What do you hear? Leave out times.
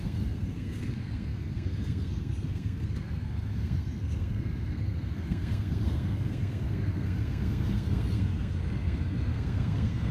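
Double-stack intermodal freight train's container well cars rolling past with a steady low rumble.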